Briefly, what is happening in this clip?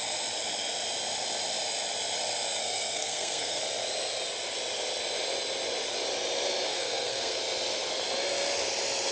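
Parrot AR Drone quadcopter's four electric motors and propellers whining steadily as it lifts off and hovers low.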